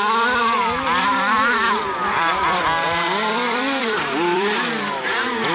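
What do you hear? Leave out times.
Small two-stroke petrol engine of a 1/5-scale RC truck, revving up and down over and over as the truck is driven, its pitch rising and falling with the throttle.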